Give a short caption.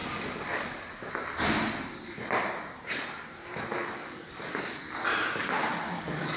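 Footsteps on hard floors with scattered, irregular clicks and knocks of handling as someone walks through empty rooms.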